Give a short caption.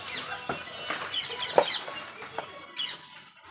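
Small birds chirping and twittering in quick repeated series.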